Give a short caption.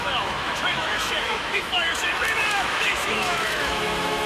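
Arena crowd noise and shouting.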